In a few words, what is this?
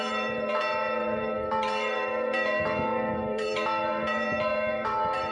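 church bells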